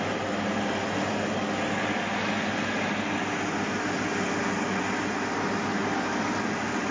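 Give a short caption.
Asphalt paver's diesel engine running steadily under working load: a loud, even drone with a constant hum.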